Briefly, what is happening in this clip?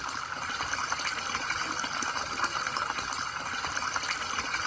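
Steady bubbling and splashing of aquarium water from an air-driven filter, with a constant stream of tiny bubble pops.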